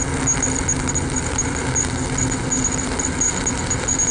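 Shielded metal arc (stick) welding with a 7018 electrode: the arc crackles and sizzles steadily while laying a vertical-uphill cap bead on steel plate.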